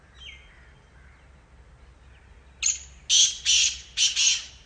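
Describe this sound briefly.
Black francolin calling.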